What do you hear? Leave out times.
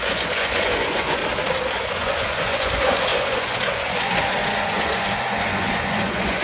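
Electric O-gauge toy trains running on three-rail track: a steady mechanical whirring of the motors and wheels.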